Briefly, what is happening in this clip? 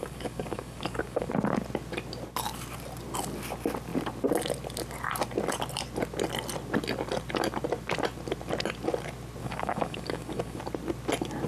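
Close-miked biting and chewing of butter-fried daifuku mochi, with irregular crunches from the browned crust.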